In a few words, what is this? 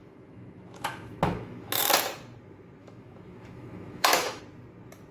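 toy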